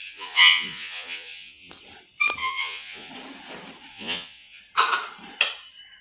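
A dog whining and barking off and on, several short high calls.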